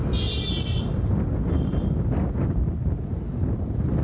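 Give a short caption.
Wind buffeting the microphone over the running of a motorbike riding along a street.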